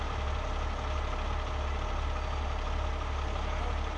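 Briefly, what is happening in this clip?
Heavy rotator tow truck's diesel engine running steadily while its boom holds a burned fuel tanker wreck aloft.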